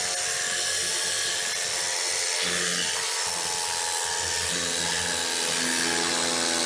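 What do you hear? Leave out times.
Compressed air hissing steadily through a tornado-style pneumatic cleaning gun as it blasts cleaner into a fabric seat, drawing down the compressor tank.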